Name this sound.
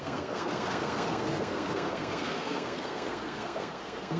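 sea waves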